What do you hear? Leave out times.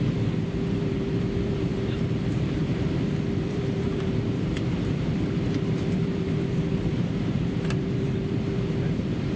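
Airbus A319 cabin noise in flight: a steady, even drone of engines and airflow, with one steady hum-like tone held over it.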